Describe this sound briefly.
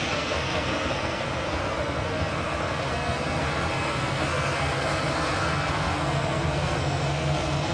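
Boeing 737-800's CFM56-7B turbofan engines running as the jet taxis close past: a steady, loud jet whine with several high tones.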